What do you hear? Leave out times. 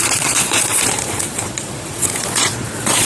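Thin plastic bag crinkling and rustling under hands handling a necklace on its display card, in uneven spells.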